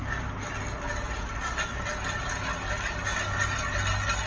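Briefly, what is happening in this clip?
A spoon stirring jelly mix in a steel pot, with rapid, repeated clinks and scrapes against the pot, over a steady low hum.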